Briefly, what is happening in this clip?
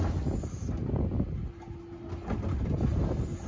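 Terberg OmniDel hydraulic bin lift on a Dennis Elite 6 refuse truck raising a wheelie bin, tipping mixed recycling into the hopper and lowering it again, with the truck's engine running. A steady hum comes and goes through the cycle, with clatter and knocks from the bin and its contents.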